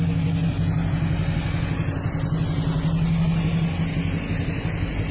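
A car engine running at low revs with a steady hum as the car manoeuvres slowly, growing slightly quieter near the end.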